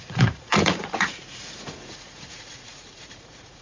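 Handling noise from a headset cable being taken off close to the microphone: a soft thump, then two sharp knocks about a second in, the first the loudest, followed by quiet room hiss.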